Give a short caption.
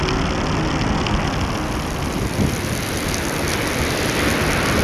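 Steady rolling noise of a bicycle riding on a paved street, picked up by a small action camera mounted low beside the chainring. A few sharp knocks and rattles are scattered through it.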